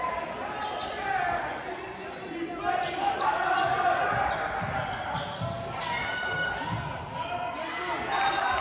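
Indoor basketball game sounds in an echoing gym: a crowd of voices talking and calling out, with the ball bouncing on the hardwood floor.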